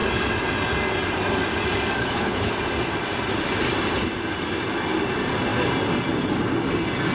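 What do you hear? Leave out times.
Passenger coaches of a locomotive-hauled train rolling past close by, with a steady rumble and clatter of the wheels on the rails.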